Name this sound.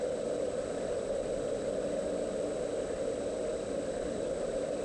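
hum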